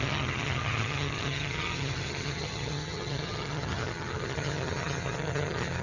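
Backpack brush cutter's small petrol engine idling steadily.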